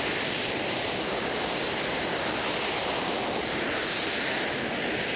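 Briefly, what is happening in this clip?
Copenhagen Suborbitals' TM65 liquid-propellant rocket engine, burning alcohol with liquid oxygen, igniting on a static test stand.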